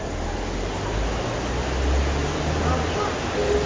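Heavy rain pouring, a steady hiss, with a low rumble swelling in the middle.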